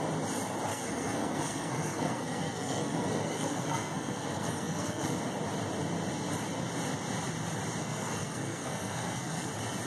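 Scarborough RT train (UTDC ICTS Mark I cars) running alongside the station platform, a steady mechanical running noise with no sharp events; a few steady tones come in near the end.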